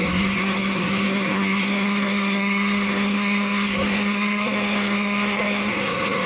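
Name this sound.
blender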